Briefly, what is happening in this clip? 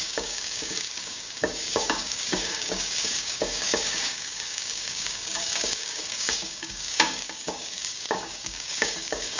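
Chopped onion and shallots sizzling in hot oil in a stainless steel pan while being stirred, the utensil clicking and scraping against the pan again and again.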